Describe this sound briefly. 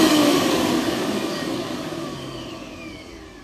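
A Bosch TrueMixx Pro 1000-watt mixer grinder motor spinning with no jar fitted. It starts at full speed.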